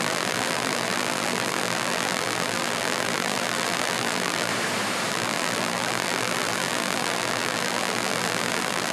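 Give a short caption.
Small mountain stream cascading over boulders: a steady, dense rush of white water.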